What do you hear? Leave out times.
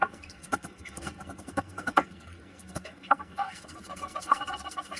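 Stone grinder (nora) knocking on garlic cloves and ginger on a flat stone grinding slab (sil), crushing them.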